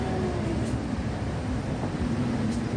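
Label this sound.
traffic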